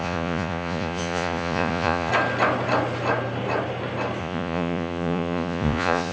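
Wooden great wheel lathe running, its mechanism clattering with a steady rhythm of about three knocks a second.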